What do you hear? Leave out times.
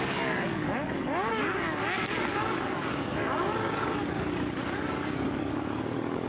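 A column of motorcycles riding past one after another. Their engines rev up and down in many overlapping rising and falling pitches, with no break.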